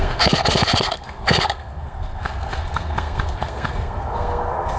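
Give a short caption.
Airsoft gunfire in short rapid bursts of clicking shots.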